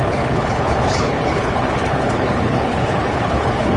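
Amtrak Pacific Surfliner passenger train heard from inside the coach while running at speed: a steady rumble and rush of wheels on rail with faint clicks. A sharp, louder knock comes near the end.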